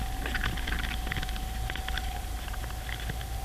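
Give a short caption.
Underwater ambience picked up by a submerged camera: a steady low hum and a faint steady whine, with scattered small clicks and ticks.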